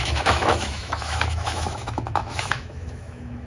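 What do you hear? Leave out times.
Pages of a thick sketchbook being turned by hand: several papery swishes and rustles as the stiff, painted pages flip over.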